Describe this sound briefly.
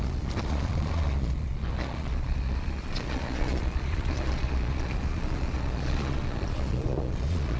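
Wind rushing over the microphone of a bike-mounted or rider-worn action camera as a mountain bike rolls down a rough dirt and gravel trail, with the tyres' rolling noise and small rattles and knocks from the bike over stones.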